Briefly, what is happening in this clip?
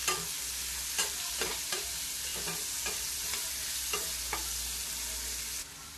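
Whole spices frying in hot oil in a stainless steel pan, with a utensil knocking and scraping against the pan.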